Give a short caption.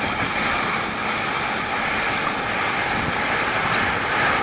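Boat running at speed: steady rush of water from the foaming wake and wind on the microphone, with a faint low engine hum.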